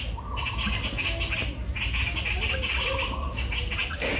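Animal calls: a rapid, buzzy, high trill that comes and goes in bursts of about a second, with lower squeaky chirps under it, and a sharp click about four seconds in.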